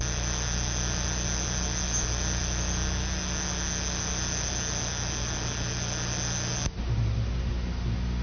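Steady electrical mains hum on an old TV videotape soundtrack, with a thin high-pitched whine over it that cuts off suddenly about seven seconds in.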